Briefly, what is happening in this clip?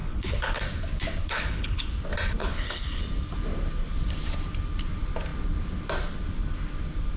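Hand tools clicking and clinking on metal while a PSA 1.2 engine's wet timing belt tensioner and guide pulley are set with a torque wrench and an Allen key. The clicks come irregularly.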